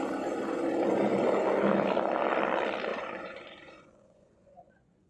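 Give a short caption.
A helicopter taking off and flying away.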